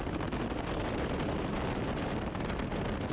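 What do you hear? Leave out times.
Stock car running at racing speed around an oval, heard from inside its stripped-out cabin: a loud, steady mix of engine and road noise with wind buffeting the microphone.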